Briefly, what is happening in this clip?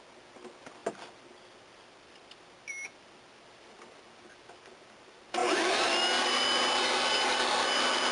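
Scattered clicks and knocks of cable plugs and connectors being handled.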